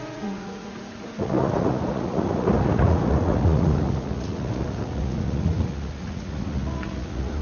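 Steady rain with a long roll of thunder that builds about one and a half seconds in, peaks, then slowly fades.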